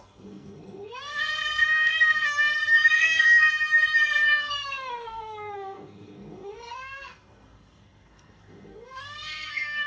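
A cat yowling: a long drawn-out call that falls in pitch at its end, a short rising call, then another long yowl starting near the end.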